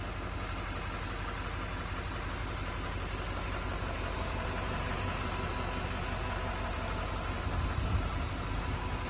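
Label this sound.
diesel engine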